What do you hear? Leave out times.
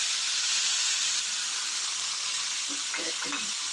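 Chopped tomatoes sizzling in hot oil and whole spices in a karahi, just tipped in: a loud, steady hiss.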